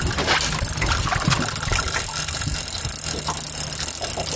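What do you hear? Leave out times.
Spinning reel under the load of a heavy cod, clicking rapidly in stretches with short pauses, over a steady low hum.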